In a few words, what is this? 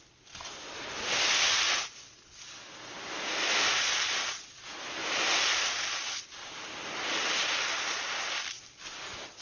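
cornstarch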